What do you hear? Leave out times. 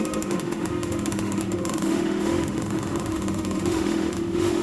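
Dirt bike engines running at low speed over a rough trail, with the knocks and clatter of the bikes over ruts and brush.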